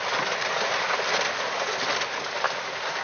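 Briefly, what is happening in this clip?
Lifted E-Z-GO golf cart driving along a dirt trail: a steady rush of tyres rolling over gravel and dry leaves, with scattered clicks and rattles from the cart.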